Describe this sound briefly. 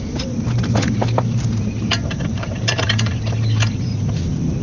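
Scattered metallic clinks and taps as a new wheel hub bearing assembly is fitted to the steering knuckle and its mounting bolts are run in with a socket wrench.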